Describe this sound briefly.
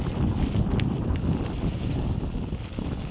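Mountain bike rolling fast down a gravel track: wind rumbling on the microphone, tyre noise and occasional sharp clicks and rattles from the bike.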